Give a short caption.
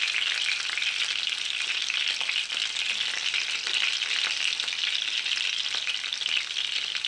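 Hot oil sizzling steadily with a dense fine crackle around meat-filled pirozhki pan-frying.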